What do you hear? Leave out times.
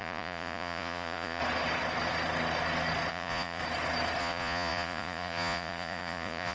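Truck-mounted borewell drilling rig running while drilling a well.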